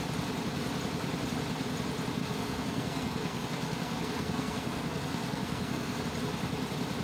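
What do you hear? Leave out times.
Engine-driven mobile rice huller running steadily as it mills grain: a constant, dense mechanical noise with no change in speed.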